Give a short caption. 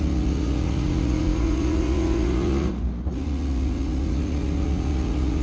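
Race car engine heard from inside the stripped cockpit, pulling hard through the gears.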